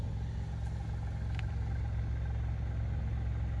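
A 2020 Toyota Camry XSE's 2.5-litre four-cylinder engine idling steadily, heard from behind the car near the exhaust tips.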